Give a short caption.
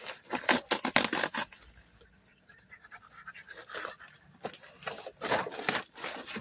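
A mother dog and her newborn puppies stirring: irregular rustling, scraping and wet clicking sounds come in clusters.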